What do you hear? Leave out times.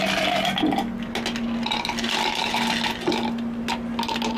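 Drink preparation at a cafe counter: many light, separate clinks and taps of cups, utensils and containers.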